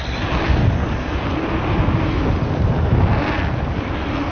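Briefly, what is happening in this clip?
Wind buffeting the microphone of a camera riding a bicycle around an asphalt pumptrack, with rumbling tyre noise that swells and dips through the turns and rollers. A few sharp knocks come from the bike.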